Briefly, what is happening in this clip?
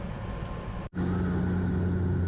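A steady rushing noise.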